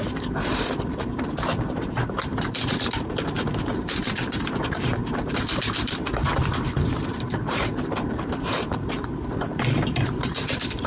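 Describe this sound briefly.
Fingers mixing and scraping rice and noodles with curry gravy across a wooden plate, alternating with close-up eating: a dense run of short wet clicks, squelches and scrapes.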